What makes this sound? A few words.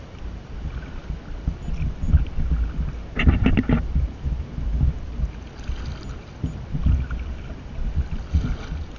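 kayak paddle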